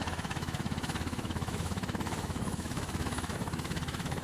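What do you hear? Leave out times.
Helicopter running on the ground, its rotor beating in a fast, steady rhythm.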